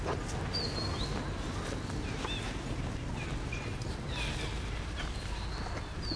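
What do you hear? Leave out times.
A few short, high-pitched whistled animal calls, some held briefly before dropping in pitch. They come at irregular intervals over a steady outdoor background hum.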